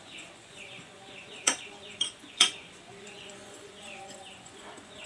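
A metal spoon clinks sharply against a plate a few times, twice loudly in the middle. Small birds chirp over and over in the background, short falling notes several times a second.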